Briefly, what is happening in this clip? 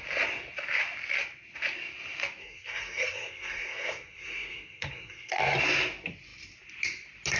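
Curly hair rustling and crackling as a comb and hands work through it: a run of short strokes.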